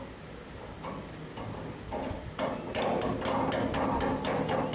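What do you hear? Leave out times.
Wing nut spun by hand down the threaded tensioning bolt of a steel hacksaw frame.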